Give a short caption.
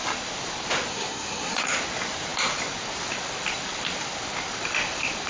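A cat eating from a plastic bowl: scattered small clicks and crunches at irregular intervals over near silence.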